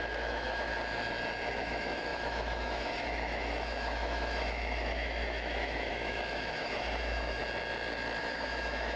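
Festool Rotex sander switched on and running steadily at its lowest speed in gear-driven Rotex mode, an orange foam polishing sponge spreading polish over a wooden block; a steady motor whine over a low hum.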